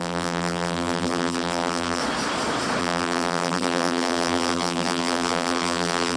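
Vehicle passing on a city street: a steady rushing noise that swells through the middle and eases near the end.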